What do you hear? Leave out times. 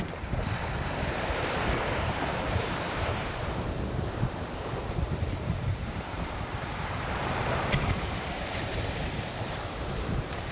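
Small waves breaking and washing up a sandy shore.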